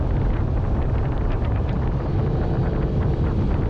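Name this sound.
outboard motor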